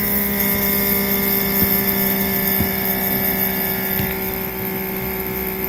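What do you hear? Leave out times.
FoodSaver handheld vacuum sealer's small electric pump running steadily with a humming whine, drawing the air out of a mason jar through a jar-sealer attachment to vacuum-seal the canning lid.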